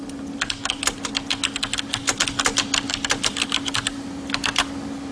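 Fast typing on a desktop computer keyboard: a quick run of key clicks lasting about three and a half seconds, then a few scattered keystrokes near the end.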